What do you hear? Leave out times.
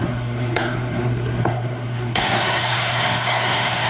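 KitchenAid tilt-head stand mixer running, its flat beater turning through pumpkin donut batter in a glass bowl; a steady motor whir with a low hum.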